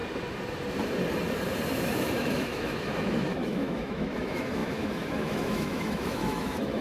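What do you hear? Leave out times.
Electric train rolling over station trackwork, its wheels clattering over rail joints and points.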